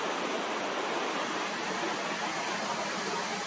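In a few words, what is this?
surf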